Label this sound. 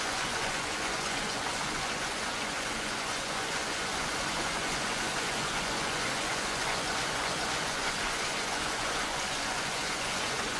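noise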